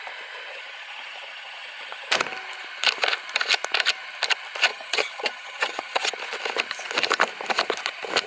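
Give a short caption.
Rustling close to the microphone.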